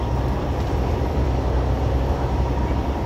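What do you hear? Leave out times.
Semi-truck cab interior while driving: a steady diesel engine drone with road and tyre noise.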